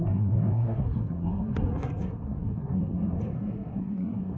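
Tram running on its rails, heard from inside the car: a steady low rumble and hum, with a few sharp clicks and brief high squeaks about two seconds in.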